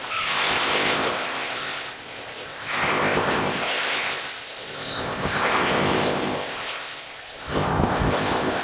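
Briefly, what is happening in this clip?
Ocean surf.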